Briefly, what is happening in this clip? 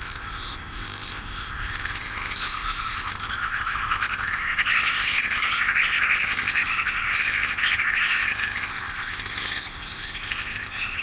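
Frogs and insects calling.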